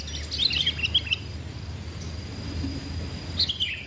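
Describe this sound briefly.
Sooty-headed bulbuls calling: bursts of quick chattering, bubbly phrases repeated throughout, over a steady low rumble.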